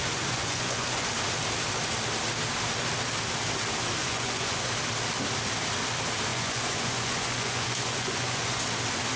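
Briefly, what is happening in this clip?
Steady rain from a thunderstorm, with single drop taps standing out here and there.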